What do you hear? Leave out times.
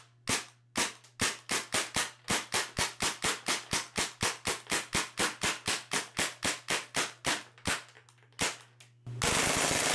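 CO2-powered MAC-11 airsoft gun firing BBs.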